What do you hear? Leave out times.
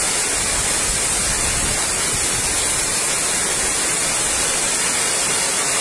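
Heavy tropical downpour falling steadily: a loud, even hiss with no let-up.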